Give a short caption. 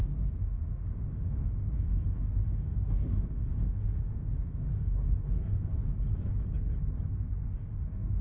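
Steady low rumble of a car driving, heard from inside the cabin, with a few sharp clicks or knocks now and then.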